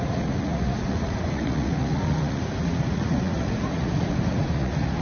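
Fountain water jets splashing steadily into their basin, with indistinct voices of people talking in the background.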